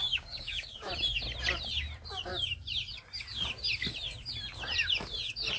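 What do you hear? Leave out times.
A flock of young chickens and chicks peeping continuously: many short, high, falling chirps overlap one another, with occasional lower clucks mixed in.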